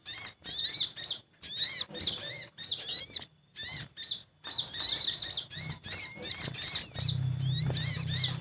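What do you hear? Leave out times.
Sunbirds (sogok ontong and kolibri ninja) calling excitedly on a bird-trapping lure recording.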